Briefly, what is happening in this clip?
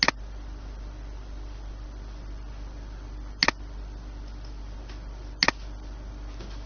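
Computer mouse clicking.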